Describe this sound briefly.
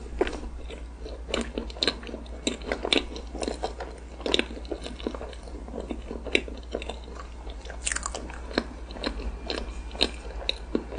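Close-miked eating of whipped-cream cake: chewing and many small wet mouth clicks as spoonfuls are taken and chewed, over a steady low hum.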